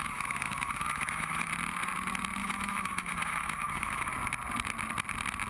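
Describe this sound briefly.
Racing kart engine running hard under the onboard camera, its note climbing slowly and dropping back several times with speed through the corners, over constant wind rush on the microphone.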